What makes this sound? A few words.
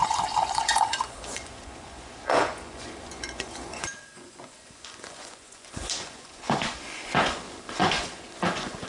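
pouring liquid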